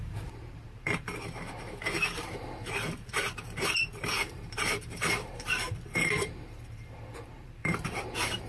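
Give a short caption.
A1 buffer tube being screwed by hand onto the greased threads of an AR lower receiver.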